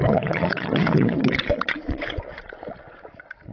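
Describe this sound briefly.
Pool water heard through a GoPro's waterproof housing as it is thrown in and goes under: muffled rushing and bubbling that comes in surges.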